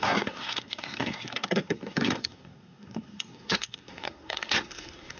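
Rummaging through stored winter gear: irregular rustling, clicks and a few sharp knocks as items are shifted about, the loudest knocks near the end.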